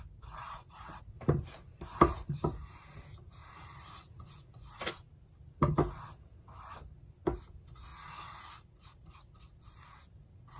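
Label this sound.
paintbrush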